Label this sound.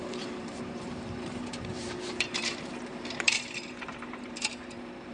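cleaning rod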